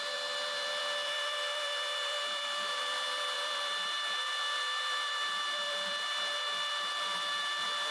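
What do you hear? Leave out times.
A router spindle on a CNC mill runs at a steady high-pitched whine while its small bit cuts cavities in florist foam.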